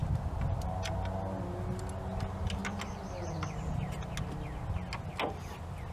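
Metal socket and extension clicking and tapping as a bolt is turned by hand into the EGR valve on a Chevy Tahoe engine, with a sharper click about five seconds in.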